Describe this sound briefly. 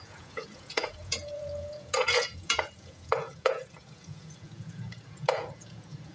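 Large metal spoon stirring and scraping food in a metal cooking pot.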